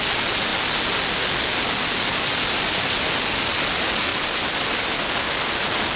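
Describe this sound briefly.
Snowmobile running at speed, heard from a camera mounted on the sled: a loud, dense rush of wind and engine noise with a steady high-pitched whine.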